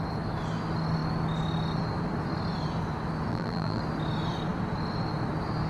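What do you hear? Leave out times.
Insects chirping steadily outdoors: a regular run of short high chirps over a constant background hiss, with a faint low drone coming and going.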